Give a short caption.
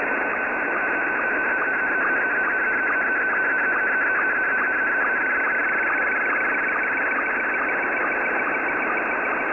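Slow-scan television (SSTV) picture signal in Scottie 1 mode, received weak and noisy on shortwave single sideband.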